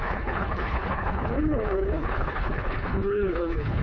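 Wind buffeting the helmet camera's microphone and tyres rumbling over a gravel track as a tandem downhill tricycle rolls fast downhill. Two drawn-out, deep shouts from the rider, slowed down in a replay, come about one and a half seconds in and again near the end.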